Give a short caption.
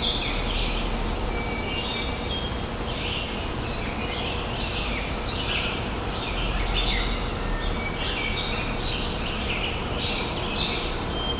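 Small birds chirping and singing in quick, overlapping calls throughout, over a steady low outdoor background rumble.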